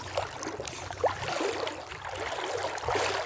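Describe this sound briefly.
Shallow seawater sloshing and splashing in several surges that swell and ease.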